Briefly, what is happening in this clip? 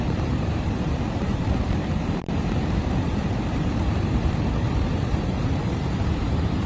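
Steady, low roar of floodwater pouring from the Three Gorges Dam's open spillway gates into the plunge pool below.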